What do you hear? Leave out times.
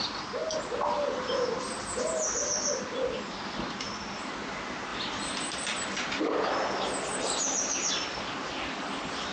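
Birds chirping in the background.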